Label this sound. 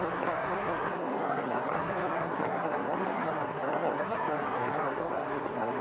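wind noise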